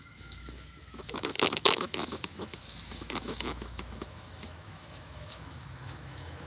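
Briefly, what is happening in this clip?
Hands squeezing and patting raw minced meat into patties on a plate.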